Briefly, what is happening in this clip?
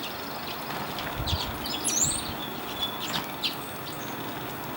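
American robin splashing in a shallow puddle as it bathes, with a few short splashes over a steady outdoor hiss.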